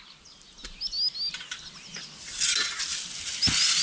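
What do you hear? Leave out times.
Small birds chirping again and again over quiet outdoor background.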